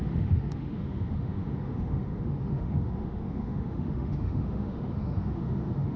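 A car driving at speed, heard from inside the cabin: a steady low rumble of road and engine noise.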